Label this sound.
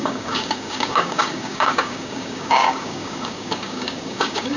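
RC car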